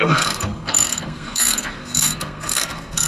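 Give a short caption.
Socket ratchet clicking as a U-bolt nut is loosened.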